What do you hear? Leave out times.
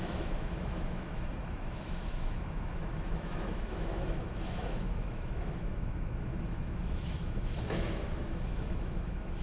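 Steady low rumble of running machinery.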